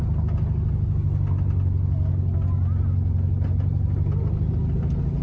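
1971 Volkswagen Beetle's air-cooled flat-four engine running as the car is driven, heard from inside the cabin as a steady low drone.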